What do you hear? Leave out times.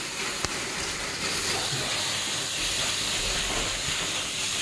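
A tap running steadily into a sink over whole fish as they are rinsed by hand, an even rush of water.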